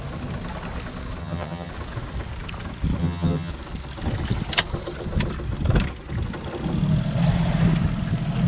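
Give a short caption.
Wind buffeting the microphone on a small boat at sea, with a few sharp clicks of fishing tackle being handled.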